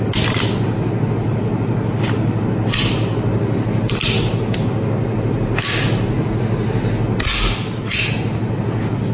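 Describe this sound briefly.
Stainless steel Walther PPK/S .380 ACP pistol being worked by hand: the slide is racked and snaps forward, giving about ten sharp metallic clacks with a short ring, some singly and some in quick pairs.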